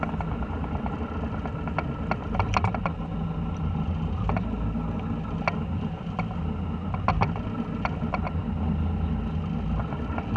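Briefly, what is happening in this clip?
Fishing boat's engine idling with a steady low drone.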